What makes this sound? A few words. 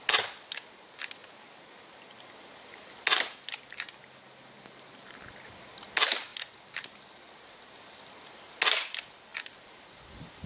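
pellet gun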